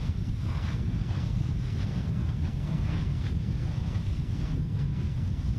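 Wind buffeting the microphone in a steady low rumble, over the irregular surging and splashing of molten lava churning and spattering at the edge of a lava lake.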